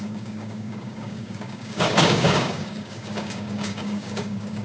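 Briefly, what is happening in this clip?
Ride inside a six-person Poma gondola cabin running on its haul rope.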